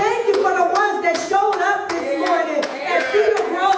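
Steady hand clapping, roughly two to three claps a second, over a voice that keeps going underneath.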